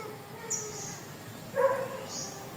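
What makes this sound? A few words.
cat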